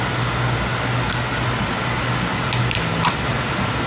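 A few sharp clicks as a grey screwdriver bit set case is picked up and handled, the last click the loudest, over a steady low hum.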